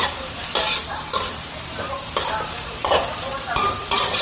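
Metal spatula scraping and tossing stir-fried shredded vegetables in a wok, about two strokes a second, over a steady sizzle. The vegetables are being cooked down until their moisture dries off.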